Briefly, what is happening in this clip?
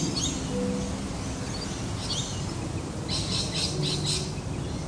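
Rainbow lorikeets giving short, high screeching calls in scattered bursts.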